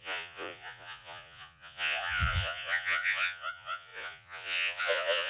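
A man laughing hard: a fast run of high-pitched giggles starting about two seconds in and going on to the end, with a brief low thump just after the laughter starts.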